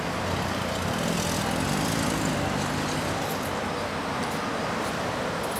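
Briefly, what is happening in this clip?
Steady background din with faint, indistinct voices murmuring in it.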